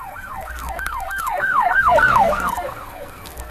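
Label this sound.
siren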